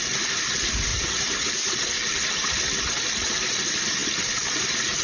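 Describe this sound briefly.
Steady rush of running water.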